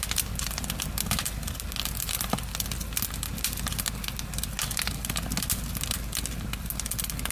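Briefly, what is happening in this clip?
Wood fire burning in a steel fire pit, crackling with many irregular sharp snaps and pops.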